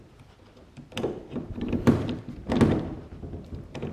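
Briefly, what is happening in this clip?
Hand rivet gun being squeezed repeatedly to set a rivet through a pad eye into a plastic kayak hull.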